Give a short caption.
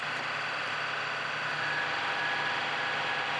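Milling machine running steadily, with several held tones in its hum, as a tool in the spindle works a hole in an aluminium block.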